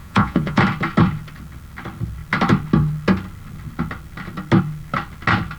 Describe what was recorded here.
Following misty drizzly morning recorded rain drops falling onto abandoned corrugated iron sheet under hedge (also light rain and eerie sound of plane passing). Tascam DR-05 with homemade contact microphone.